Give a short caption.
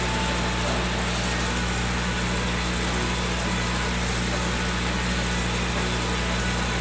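Steady low hum of an aquarium air pump with a constant hiss of air, driving a bubbling sponge filter in the fry tank.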